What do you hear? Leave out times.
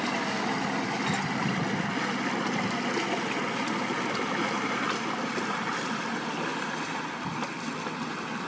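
Motor cruisers passing on a river: a low engine hum with the rush and splash of their wake water, steady throughout.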